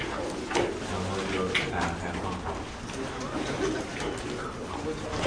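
Indistinct chatter of several people talking at a distance in a lecture room as a class breaks up, with a few scattered knocks and clicks.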